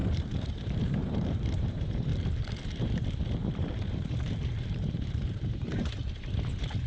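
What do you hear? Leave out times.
Wind buffeting an action camera's microphone on a moving mountain bike, over the rolling noise of knobby tyres on gravel and dirt.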